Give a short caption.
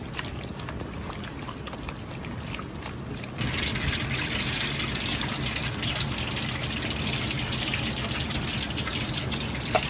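Marinated chicken wing middles being deep-fried in hot oil in an iron wok.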